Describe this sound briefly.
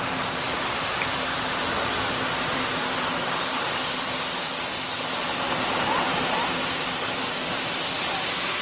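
Fiorentini EcoSmart ride-on floor scrubber running, with a steady high hiss from its suction and brush motors.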